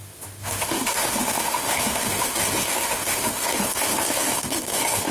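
Wire balloon whisk beating a thin chocolate syrup of cocoa powder, sugar and water in a metal saucepan. It makes a fast, steady rattle of the wires against the pan, starting about half a second in.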